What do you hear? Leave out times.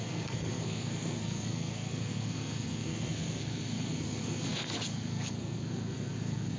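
Steady low mechanical rumble, engine-like.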